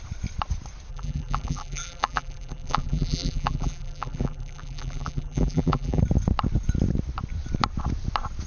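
Footsteps on a dirt forest trail: irregular thuds and sharp clicks with a low rumble, heaviest a little past the middle.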